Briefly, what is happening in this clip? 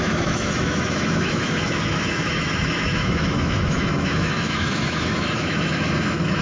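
Tractor engine running steadily while pulling a ratoon-manager implement through dry soil between sugarcane rows.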